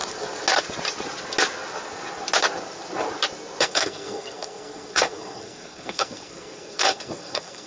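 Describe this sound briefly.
A packed cardboard carton holding an MDF cabinet, dropped again and again onto a hard floor.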